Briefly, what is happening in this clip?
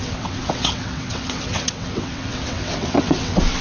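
Scarlet macaw playing with a person's hand on carpet: scattered soft clicks and rustles of beak and feathers against fingers.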